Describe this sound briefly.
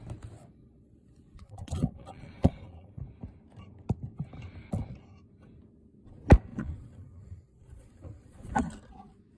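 Scattered knocks, clicks and scrapes of handling at a table: the phone being picked up and moved about and things being set down.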